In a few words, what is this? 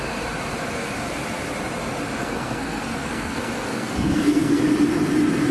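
gas burner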